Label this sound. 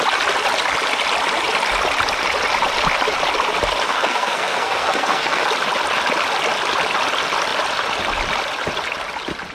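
stream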